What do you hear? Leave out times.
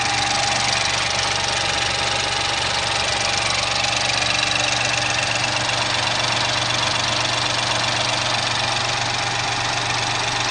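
Ford EcoSport's turbocharged EcoBoost 1.0-litre three-cylinder engine idling steadily, heard up close under the open hood, just after an oil change.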